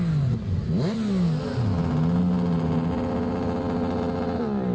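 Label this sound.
motorcycle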